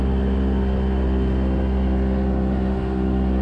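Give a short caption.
Outboard motor running steadily at cruising speed on a small boat, with wind and water noise.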